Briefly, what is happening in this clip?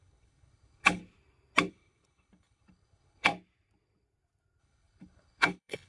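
Sharp knocks at irregular intervals, like a hammer or mallet striking timber during work on a wooden house frame.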